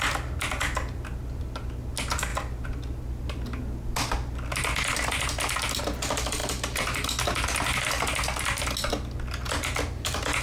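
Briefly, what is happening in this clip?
Computer keyboard being typed on in quick bursts of keystrokes with short pauses in between.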